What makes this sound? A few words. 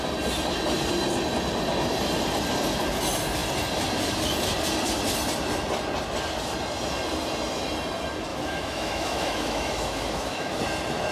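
freight train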